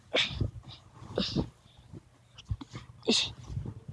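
Blanket and bedsheet being pulled and handled close to the microphone: fabric rustling in a few short bursts.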